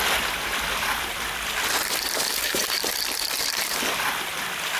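Sea waves washing and splashing over shoreline rocks: a steady rushing wash that swells a little about two seconds in.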